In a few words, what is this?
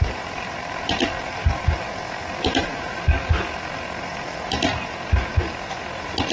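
computer mouse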